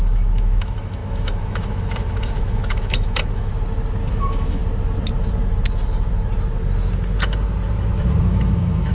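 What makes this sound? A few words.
breaker lugs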